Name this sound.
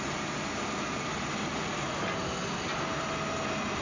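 tow truck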